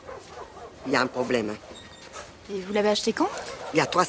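A puppy whimpering and yipping, mixed with brief voice sounds, in two short spells about a second in and around three seconds in.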